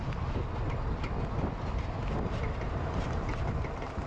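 Safari vehicle driving: steady engine and tyre rumble with scattered light rattles and knocks.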